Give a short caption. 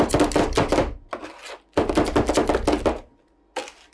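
Two metal spatulas chopping ice cream base on the steel cold plate of an Ultratec ICR 2450 roll ice cream machine: sharp metal clacks against the plate.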